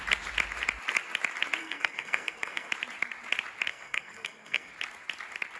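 Scattered applause from a small group, irregular claps that thin out and fade toward the end.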